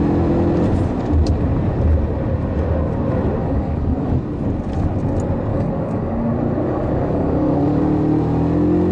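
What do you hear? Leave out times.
Supercharged 6.2-litre V8 of a Chevrolet Camaro ZL1 under hard track driving, heard from inside the cabin: the engine note climbs and drops again several times as the car accelerates and slows through corners, over steady tyre and road noise.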